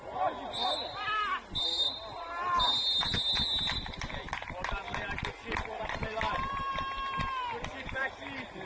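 Referee's whistle blown three times, two short blasts then one long, the full-time signal, over distant players' shouts. A run of sharp claps follows, and a long held shout comes near the end.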